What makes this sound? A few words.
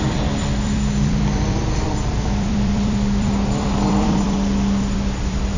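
model aircraft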